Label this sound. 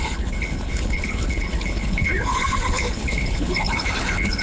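goat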